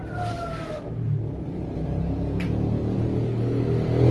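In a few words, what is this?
rooster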